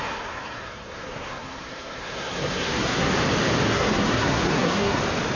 豐原里, Taitung City - the waves
At the seaside, Sound of the waves, Very hot weather
Zoom H6 XY+Rode Nt4